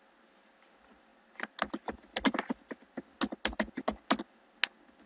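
Typing on a computer keyboard: a quick run of keystrokes starting a little under one and a half seconds in and lasting about three seconds, then one last keystroke about a second later.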